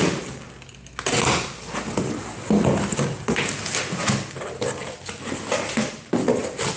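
Cardboard shipping box being opened by hand: flaps rustling and scraping as they are folded back, with a few sharp knocks of cardboard, the loudest near the start and about a second in.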